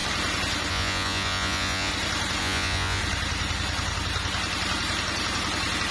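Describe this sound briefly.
Sawmill band saw and its drive running steadily, a constant low hum under a broad hiss with no pauses.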